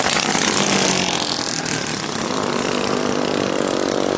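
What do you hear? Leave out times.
Small mini bike engine buzzing, its pitch rising and falling repeatedly as it revs.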